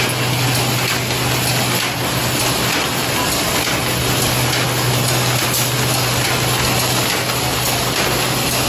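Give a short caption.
A330 paper bag making machine with its inline handle unit running at production speed.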